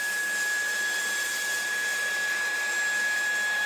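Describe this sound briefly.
Lacidoll VC03 cordless stick vacuum running on high speed, a steady whine over a rush of air, as its floor head sucks up scattered oats from a wooden floor.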